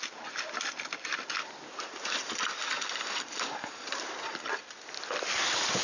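Pieces of split firewood knocking together as they are picked up off the ground and piled into an armload: irregular light wooden clacks, the larger ones about once a second. A rustling hiss rises near the end.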